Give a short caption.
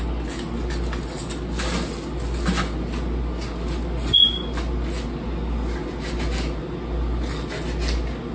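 Knife cutting a green bell pepper on a plastic cutting board: scattered soft taps and scrapes, with two brief rustles, over a steady low hum. Late on, a single short high chirp stands out as the loudest sound.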